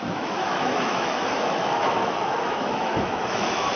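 A dense, steady rushing noise with no distinct separate events, growing a little hissier near the end.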